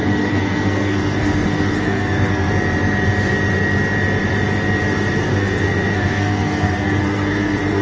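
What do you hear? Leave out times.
Steady mechanical hum of a running kitchen appliance or ventilation unit, holding several steady tones.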